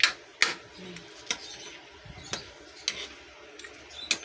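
Spatula knocking and scraping against a pan while stirring chicken pieces, in a string of irregular clicks and knocks.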